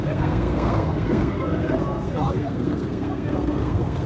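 A trials motorcycle engine running, with several people talking in the background.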